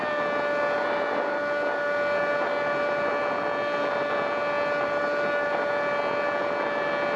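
The Skywalker FPV plane's 910kv brushless electric motor and propeller running steadily in flight, heard from on board as a steady whine over rushing air. The pitch dips slightly right at the start and then holds.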